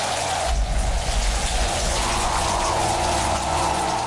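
Heavy rain falling steadily, with a deep rumble swelling about a second in, over a low steady drone.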